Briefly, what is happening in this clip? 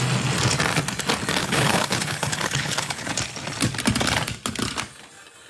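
Battery-powered toy trains running on plastic track.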